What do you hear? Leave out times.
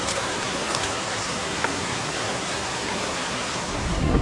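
Steady, even rushing hiss of water.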